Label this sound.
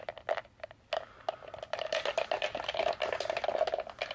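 pouring liquid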